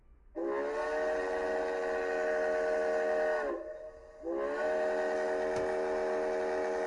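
Steam locomotive chime whistle blowing two long blasts of about three seconds each, several tones sounding together, each sagging slightly in pitch as it cuts off.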